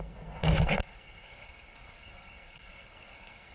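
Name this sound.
stream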